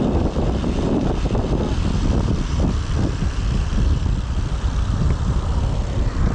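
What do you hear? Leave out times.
Wind buffeting the microphone of a camera moving along on a bicycle at riding speed.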